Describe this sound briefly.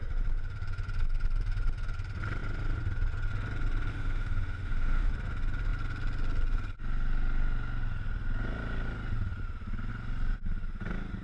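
ATV engine running at low speed as the quad works through deep mud.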